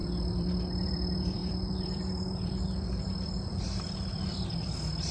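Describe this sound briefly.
Insects trilling: a steady high-pitched drone.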